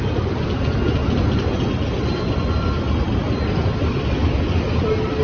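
Steady low rumble of a Shinkansen station platform, with a bullet train standing at the platform. About five seconds in, a few steady chime tones begin.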